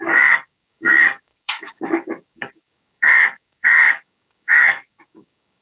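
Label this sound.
bird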